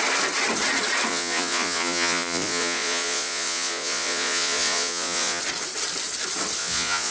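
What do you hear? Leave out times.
Water from an open garden hose spraying into a car's engine bay, the stream splashing and spattering over the engine and surrounding sheet metal as degreaser is rinsed off.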